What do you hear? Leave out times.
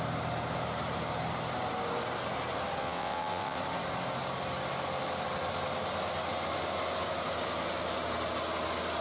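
Diesel engines of loaded light dump trucks labouring up a hill, a steady drone whose note slowly rises and falls as they pull past.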